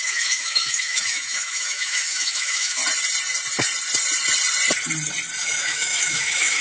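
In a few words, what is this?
frying pan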